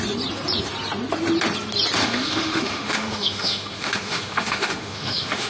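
Domestic pigeons cooing softly, a low rolling call repeated several times, with short high chirps and light ticks scattered throughout.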